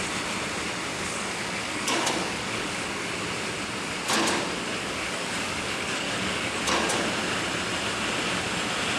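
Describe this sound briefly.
Electric blower of a homemade tornado-vortex rig running up to speed.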